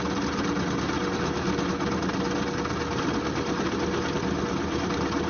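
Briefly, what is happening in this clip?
Drill press motor running with a steady hum.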